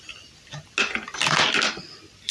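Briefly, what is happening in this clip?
Small hard-plastic toy dollhouse furniture pieces being handled and snapped together: bursts of clicks and clatter with short pauses between them.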